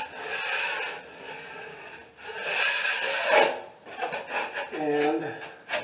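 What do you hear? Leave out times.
Steel drywall knife scraping half-dried joint compound on a ceiling.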